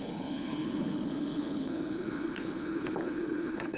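Water being poured steadily into a samovar, a continuous rushing pour that cuts off abruptly at the end, with a few light clicks along the way.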